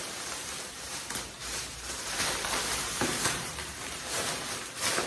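Thin plastic shopping bag rustling and crinkling as it is handled and opened, with many small crackles throughout.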